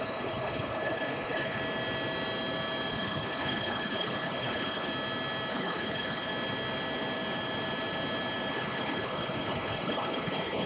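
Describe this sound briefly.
A steady, loud engine drone with a constant whine riding on top, holding the same pitch throughout with no change in speed.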